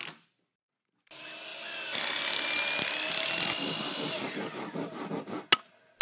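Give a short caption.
A power tool working wood runs briefly.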